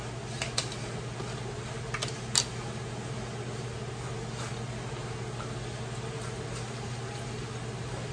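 Steady low background hum, with a few light clicks in the first few seconds.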